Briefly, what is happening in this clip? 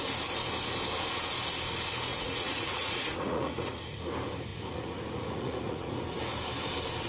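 Oxy-fuel cutting torch hissing steadily as it cuts through an old steel hydraulic cylinder pin support.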